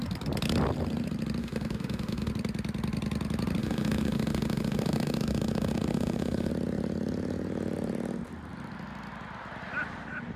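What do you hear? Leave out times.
Cruiser motorcycle engine running loud as it pulls away and rides off.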